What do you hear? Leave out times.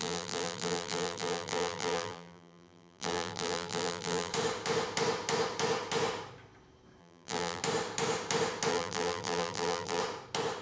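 Hand-stitching a steel rasp: a hammer taps the hand-held cutting punch into the blank, raising one tooth per blow.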